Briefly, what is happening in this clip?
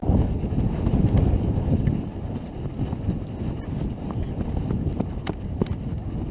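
Rough, loud rumble of a body-worn camera microphone being jolted while the player runs, with irregular thumps of footsteps and knocks.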